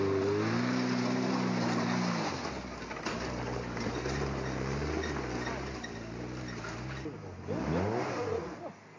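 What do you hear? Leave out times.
A trials car's engine revving hard as it climbs a steep, rocky hill, its pitch wavering up and down over a steady rushing noise.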